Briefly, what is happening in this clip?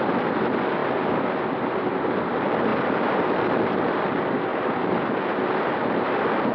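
Air rushing over the onboard camera's microphone on a Skua FPV flying wing in flight, with the steady hum of its pusher propeller underneath.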